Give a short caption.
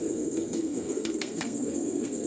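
A flock of fancy pigeons cooing steadily, many voices overlapping, with occasional wing flaps and clicks as birds move and take off.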